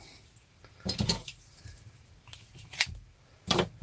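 Double-sided tape being pulled from its roll and pressed onto a wooden strip: a few short, sharp crackles and clicks of handling, spread across a few seconds.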